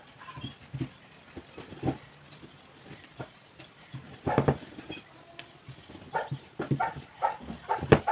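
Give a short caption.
Momo filling of minced pork and chopped onion being mixed in a steel pot.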